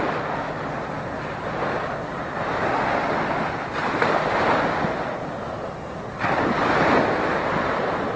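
Small sea waves breaking and washing up a sandy shore, the surf noise swelling and fading every couple of seconds, with one surge coming in sharply about two thirds of the way through. Wind buffets the microphone.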